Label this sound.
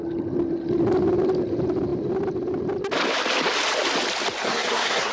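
water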